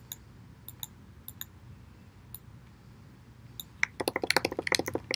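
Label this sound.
computer mouse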